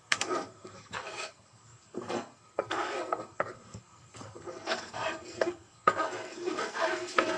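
Spatula scraping and stirring along the bottom of a non-stick pan of thickening urad dal and coconut milk porridge, in repeated irregular strokes.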